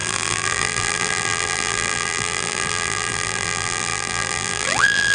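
AMAXinno 2307 2700KV brushless FPV motor spinning a Gemfan 5040 propeller on a thrust test stand, whining steadily at low throttle. About four and a half seconds in it is punched up to full throttle: the pitch jumps sharply higher and the sound gets much louder.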